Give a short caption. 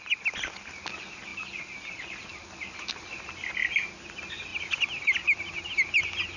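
A flock of young chicks peeping continuously, many high chirps overlapping.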